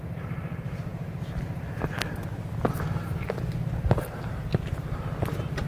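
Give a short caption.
Pickup truck's engine running at a low, steady crawl in four-wheel-drive low as it creeps over granite slab, with scattered sharp clicks and knocks.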